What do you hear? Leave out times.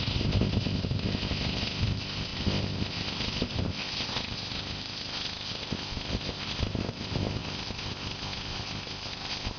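Massey Ferguson MF2012 ride-on mower's engine running steadily under load as its deck tops long paddock grass.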